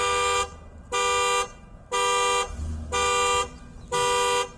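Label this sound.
car alarm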